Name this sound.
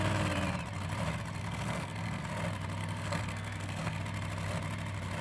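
tractor engine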